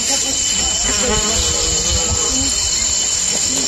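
Steady, high-pitched insect chorus, with faint distant voices about a second in.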